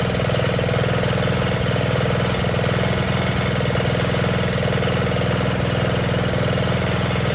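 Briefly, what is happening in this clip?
1972 John Deere 110 garden tractor's single-cylinder engine running steadily while the tractor is driven.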